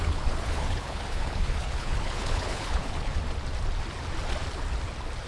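Small waves lapping and splashing against a shoreline rock, with wind rumbling on the microphone.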